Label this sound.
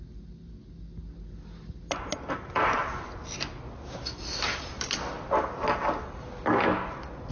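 objects on table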